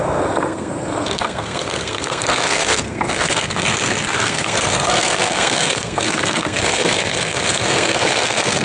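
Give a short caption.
Dry fallen leaves crunching and rustling in several bursts.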